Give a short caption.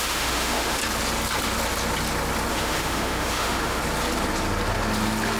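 An engine runs steadily.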